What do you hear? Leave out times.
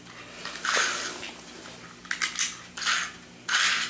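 Clicks and knocks of plastic slot cars and the hand controller being handled on the track.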